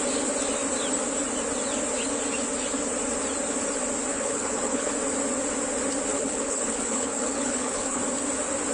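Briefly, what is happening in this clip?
A colony of honey bees buzzing steadily on an opened hive, a dense even hum. A constant high-pitched hiss sits above it.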